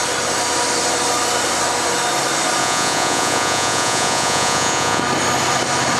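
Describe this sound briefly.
Passenger coaches of a commuter train rolling past: a steady rumble of wheels on rail with a few faint steady tones.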